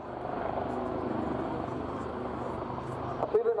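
AgustaWestland AW159 Wildcat helicopter flying towards the listener: steady noise of its main rotor and twin turboshaft engines, which swells slightly just after the start and holds.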